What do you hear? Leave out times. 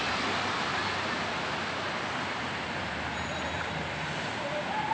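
Cars and auto-rickshaws driving through a deeply flooded street, their tyres churning and splashing the water in a steady, loud wash, with engines running faintly underneath.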